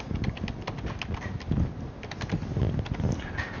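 Computer keyboard typing: quiet, irregular key clicks as a name is typed into a field.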